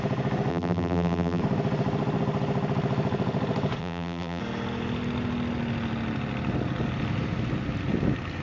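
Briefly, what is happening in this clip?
Ford F350 mud truck's diesel engine working hard on a steep dirt hill climb.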